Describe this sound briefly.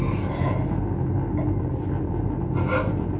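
A metal spatula scrapes under a wheat pancake on a nonstick tawa and flips it, making a few light clicks and scrapes.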